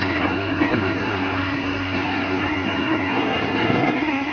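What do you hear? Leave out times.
Diesel engines of a Hitachi excavator and a Massey Ferguson tractor running steadily.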